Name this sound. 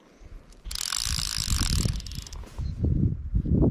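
fly reel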